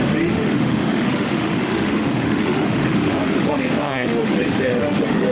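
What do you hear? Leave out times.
Florida East Coast Railway freight cars rolling past close by: a loud, steady rumble and clatter of wheels on the rails.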